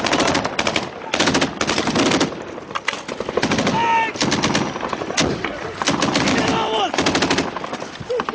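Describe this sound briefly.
Loud, near-continuous automatic gunfire: machine-gun bursts and shots following one another closely, with shouting voices heard among them.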